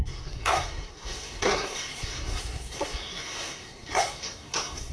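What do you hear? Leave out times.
A metal spoon stirring dried red chillies, lentils and seeds in an aluminium kadai as they roast.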